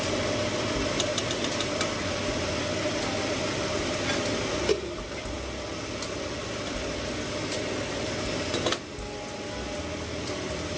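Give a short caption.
Kitchen range hood fan running with a steady hum, with a few short knocks of cookware on the stove.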